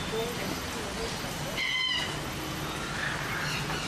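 A single short, clear bird call with a slight waver, about halfway through, over faint background chirping and distant voices.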